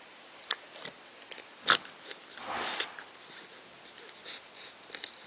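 French bulldog puppy snuffling with its face in a shaggy rug, amid scattered small clicks. There is one sharp click about one and a half seconds in, then a breathy snuffle of about half a second.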